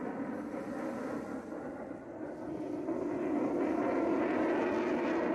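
Jet engine noise from an F-35A's single F135 turbofan as the fighter flies a demonstration pass overhead, a steady noise that grows louder about three seconds in.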